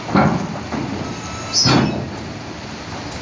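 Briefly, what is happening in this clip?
Box truck driving up a ferry's ridged steel loading ramp, its wheels banging over the steel ramp plates in four loud metallic clanks, with the truck's engine running underneath.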